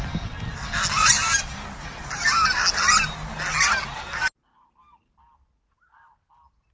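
Geese honking: four loud bursts of calls, then the sound cuts off suddenly about four seconds in, leaving only a few faint short calls.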